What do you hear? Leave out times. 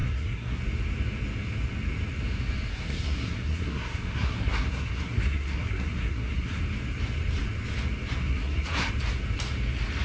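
Steady low rumble, with faint scattered rubbing and ticking as a microfiber cloth is wiped over an alloy wheel and its tyre.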